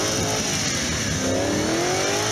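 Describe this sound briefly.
Off-road buggy's engine revving hard in three sharp bursts, each a rising pitch that sags back, with lower running between them as the buggy drives through snow.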